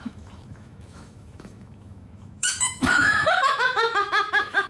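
A small red rubber squeaky toy squeezed over and over. It gives a quick run of squeaks, about four or five a second, that starts about two and a half seconds in and lasts a little over two seconds.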